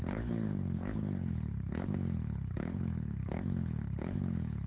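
Yamaha WR155R's single-cylinder four-stroke engine running through a Radamel F4 carbon aftermarket exhaust, blipped repeatedly, about once a second. Each rev rises sharply and drops straight back, giving a dense, bassy exhaust note.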